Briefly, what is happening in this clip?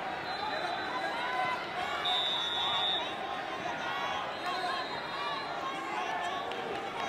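Crowd babble in a large arena: many overlapping voices of spectators and coaches around the wrestling mats, at a steady moderate level.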